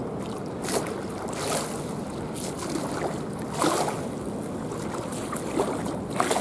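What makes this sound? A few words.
water lapping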